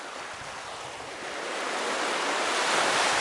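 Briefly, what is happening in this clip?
Sea waves washing onto a beach.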